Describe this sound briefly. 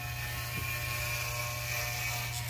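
Electric hair clippers buzzing steadily as they are run over short, tightly curled hair.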